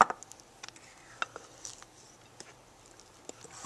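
A utensil clicking and tapping against a bowl while stiff ice cream is folded and swirled, in a few scattered light strokes with one sharper click about a quarter second in.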